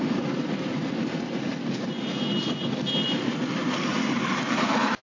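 Steady road noise of a car driving at speed on a concrete highway, heard from inside the cabin: an even low rumble with tyre hiss. The sound cuts out twice, briefly, near the end.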